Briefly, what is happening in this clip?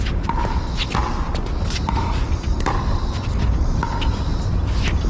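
Pickleball paddles striking the hard plastic ball in a rally: a quick run of sharp pops, each with a short ring.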